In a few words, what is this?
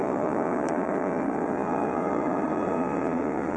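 forklift engine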